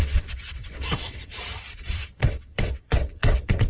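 A small ink pad rubbed over a plastic embossing folder, then tapped against it in a quick run of sharp taps, several a second, from a little past halfway.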